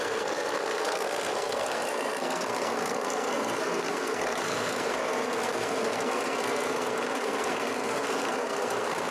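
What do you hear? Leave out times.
Bench grinder running with the sole of a steel Milled Grind 2 golf wedge held against the spinning wheel, grinding and smoothing its shape.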